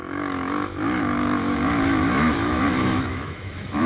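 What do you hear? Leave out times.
KTM EXC-F 250 four-stroke single-cylinder dirt bike engine heard from the rider's onboard camera, revving hard through the gears. Its pitch climbs repeatedly under throttle, with short lulls where the rider shuts off.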